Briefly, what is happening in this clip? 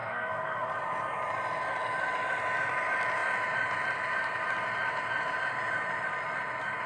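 Model diesel locomotive and its grain hopper cars running past close by on layout track.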